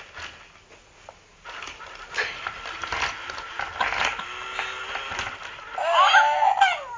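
Remote-control Grogu (Baby Yoda) toys clicking and whirring as they move, then giving their recorded baby coos and babble near the end, a quick string of rising and falling cries.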